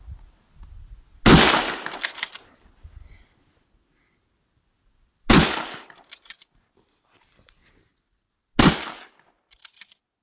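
Three shots from a Finnish Mosin-Nagant m/28-30 bolt-action rifle, about four and three seconds apart. Each shot is followed by a short run of clicks as the bolt is worked for the next round.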